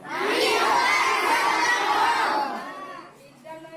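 A large group of schoolchildren shouting together, loud for about two and a half seconds from a moment in, then dropping back to quieter group chanting.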